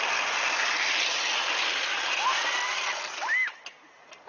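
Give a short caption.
Steel ball-bearing wheels of wooden carrinhos de rolemã rolling fast down a paved road, a loud, steady grinding rattle.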